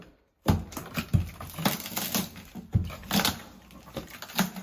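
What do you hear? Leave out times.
Broken concrete rubble being scooped and scraped up off a wooden subfloor and dropped into a bucket: irregular clattering knocks of concrete chunks and scraping, with no steady machine running.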